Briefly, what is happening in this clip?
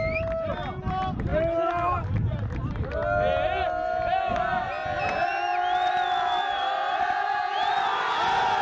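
A crowd of voices cheering and chanting in celebration, with long held calls that slide upward at their ends.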